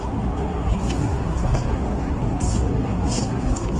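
Steady low outdoor background rumble with scattered light rustles and clicks close to the microphone, as fabric brushes the phone.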